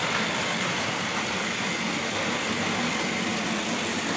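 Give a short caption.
Tri-ang 00 gauge model locomotives running on the layout: a steady whirring of their electric motors and gears with the rumble of wheels on the track, the hum rising and falling slightly as the trains pass.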